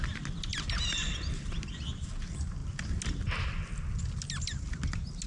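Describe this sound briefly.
Small birds calling in quick runs of high, downward-sweeping notes, with scattered sharp taps of a downy woodpecker pecking at peanuts in a wire-mesh feeder.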